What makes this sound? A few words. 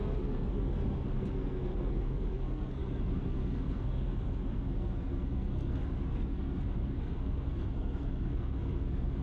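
aircraft engine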